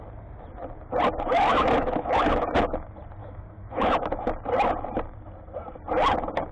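Radio-controlled car driving over rocks in repeated short bursts of throttle: its motor and gears whine, rising and falling in pitch, over scraping and clattering of the wheels and body on the stones, with quieter gaps between the bursts. Heard from a camera mounted on the car itself.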